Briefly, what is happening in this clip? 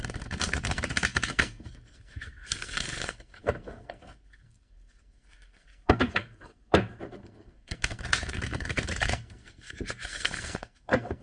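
Tarot cards being shuffled by hand: two long stretches of rapid card rustling, with sharp taps and clicks between them as the deck is handled and squared.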